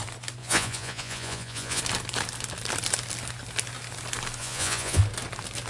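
Clear plastic bag holding plastic model-kit sprues crinkling as hands handle it, with many short sharp crackles.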